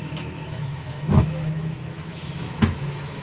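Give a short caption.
Ginger-garlic paste frying in oil in a steel pot over a steady low hum, with two sharp knocks of the wooden spatula against the pot.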